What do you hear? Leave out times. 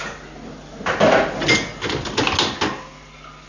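A ceramic mug is lifted out of a dishwasher's wire rack and the water caught in its upturned base is tipped out, with clinks of china and rattles of the rack.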